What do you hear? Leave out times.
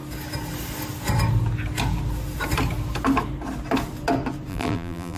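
Distributor being worked down into its bore in the Dodge M37's engine by hand: several light metal clicks and rubbing scrapes as it is seated onto its offset drive tab.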